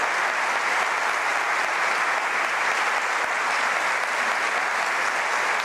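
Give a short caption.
Audience applauding steadily in a theatre after a sung duet.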